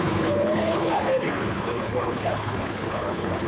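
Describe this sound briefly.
Vehicle engine running at a steady low drone with road noise, and voices murmuring in the background.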